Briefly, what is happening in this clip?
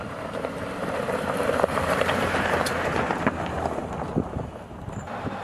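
Jeep Gladiator pickup driving past on a dirt track.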